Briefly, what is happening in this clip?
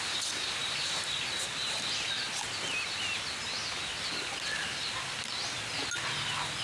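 Birds chirping and chickens clucking in the background, over a steady outdoor hiss, with a few sharp clicks and taps from knife work on a papaya.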